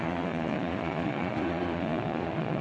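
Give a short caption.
Auto-rack freight cars of a passing train rolling across a steel truss bridge: a steady rumble of wheels and cars at an even level.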